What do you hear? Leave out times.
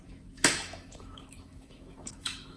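A metal spoon clicking and scraping against a plate while stirring.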